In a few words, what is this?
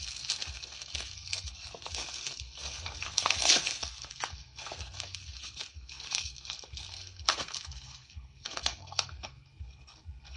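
plastic packaging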